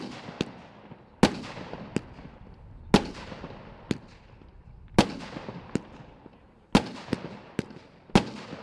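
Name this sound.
fireworks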